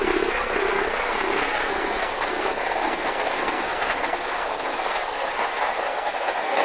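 Freight train rolling past, with a steady low engine hum beneath the rumble and a mid-pitched tone that wavers up and down; the hum stops near the end.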